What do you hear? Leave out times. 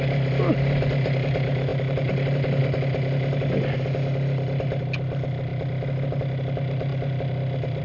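Paramotor engine and propeller running steadily at an even pitch.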